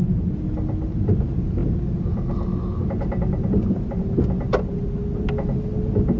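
Inside a 583-series electric sleeper car above a motor bogie: a steady rumble of wheels on rail with scattered sharp clicks from rail joints, and a faint traction-motor whine that rises slowly in pitch as the train gathers speed.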